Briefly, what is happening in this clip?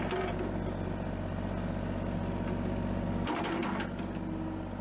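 Kubota mini excavator's diesel engine running steadily under work.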